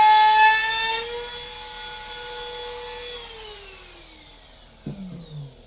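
Trim router with a 1/4-inch upcut spiral bit running at full speed with a high whine; the loud cutting noise stops about a second in. About three and a half seconds in the router is switched off and winds down, its pitch falling as it fades, with a couple of light knocks near the end as it is set down.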